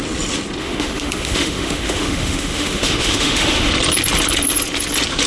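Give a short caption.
Mountain bike riding along a dirt singletrack: tyres rolling over dirt and dry leaves under a steady rushing noise, with the chain and bike rattling and clicking over bumps, and a few louder knocks.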